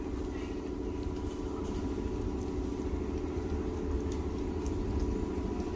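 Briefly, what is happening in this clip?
A steady low mechanical rumble, like a motor running, with a faint constant high tone over it.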